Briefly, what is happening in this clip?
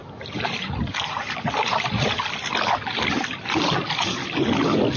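A small fishing lure being twitched across the water's surface close to the bank, splashing and spluttering over and over.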